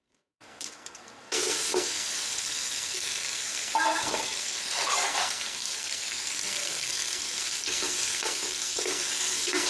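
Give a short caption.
Meat, bones, tomato, onion and ginger sizzling in a hot aluminium stockpot, stirred with a metal ladle that knocks and scrapes against the pot.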